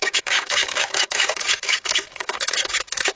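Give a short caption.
Stiff foam insulation panels and plastic screws rubbing and creaking against each other as they are worked by hand into line.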